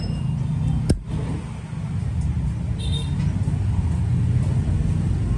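Steady low rumble of road traffic, with one sharp click about half a second in as the Zippo lighter is handled.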